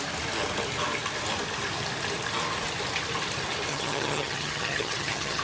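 Water trickling and running steadily at an open-air hot spring bath.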